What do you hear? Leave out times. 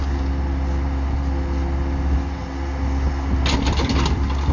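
Compact crawler excavator's diesel engine running steadily under load as it digs a trench in wet, muddy ground.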